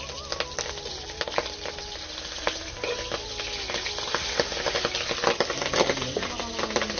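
Food frying in hot oil in a pan, a steady sizzle, stirred with a spatula that gives many short scraping clicks.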